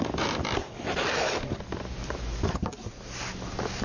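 Cardboard mailer box being opened by hand: scraping and tearing noises, the longest about a second in, with rustling of the flaps and packing paper and a couple of knocks near the end.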